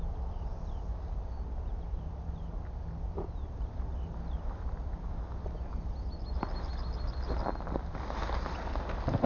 Florac, Dolmen de la Pierre Plate